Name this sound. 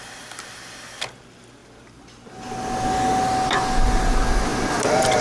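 soda fountain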